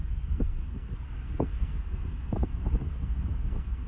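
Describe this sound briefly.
Steady low rumble of a moving car heard inside the cabin from the back seat.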